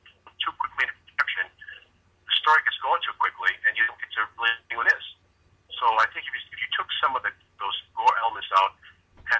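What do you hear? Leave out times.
Speech only: a voice talking over a telephone line, thin and narrow-sounding, with short pauses between phrases and a faint steady hum underneath.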